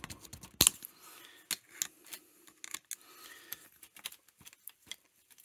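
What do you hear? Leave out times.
Pliers clicking and scraping on metal as a valve stem seal is wiggled and pulled off the valve guide of a Yamaha SR125 cylinder head.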